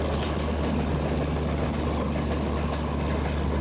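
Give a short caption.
Diesel-hauled passenger train of LHB coaches rolling past, its wheels clattering on the rails over a steady low drone.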